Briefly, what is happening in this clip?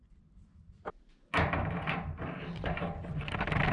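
Hands fitting a rubber seal into a brass pipe coupling and screwing it onto a water heater's brass connection, close to the microphone.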